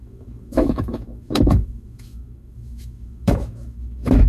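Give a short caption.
A series of short clicks and knocks as a hand handles the sun visor and overhead trim of a 2014 Hyundai Tucson.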